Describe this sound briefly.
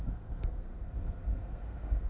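Car driving slowly, heard from inside the cabin: a loud, uneven low rumble of wind and road noise, with a faint steady hum underneath.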